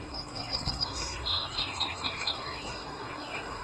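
Small birds chirping and singing, short high notes coming thick in the first three seconds, including a quick run of four falling notes about two seconds in.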